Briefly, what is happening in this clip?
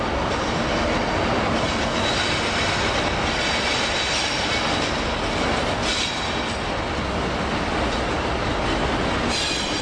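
Class 50 diesel locomotive with its English Electric 16-cylinder engine running as it draws slowly along the platform, a steady heavy rumble. High wheel squeal on the rails comes and goes several times.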